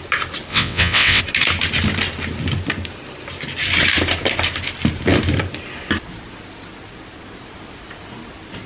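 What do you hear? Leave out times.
A plastic slotted spatula clattering and scraping against a metal baking tray as chopped vegetables are turned and spread: a quick run of sharp taps and clicks, a scrape, more taps.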